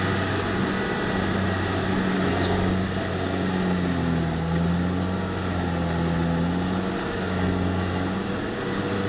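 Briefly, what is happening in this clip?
Kubota rice combine harvester running steadily under load as it cuts and threshes rice: a loud, steady engine hum over machinery noise.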